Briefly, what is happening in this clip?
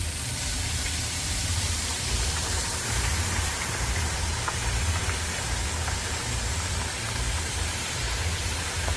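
Seafood and conch fritters sizzling in the bubbling oil of an electric deep fryer: a steady frying hiss over a low, uneven rumble.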